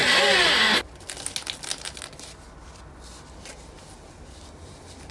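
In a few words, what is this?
plastic packaging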